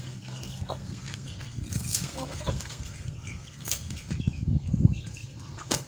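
Chickens clucking repeatedly, with sharp knocks and low rustling from a woven bamboo basket being set down and handled; the loudest rustling comes about four and a half seconds in.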